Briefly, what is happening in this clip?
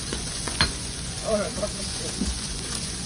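Thick slices of pork belly sizzling steadily on a charcoal-heated grill plate.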